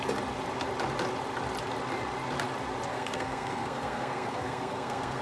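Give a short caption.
Wooden spoon stirring thin, watery khichuri in a pot, the liquid sloshing, with a few light knocks of the spoon against the pot over a steady background hum.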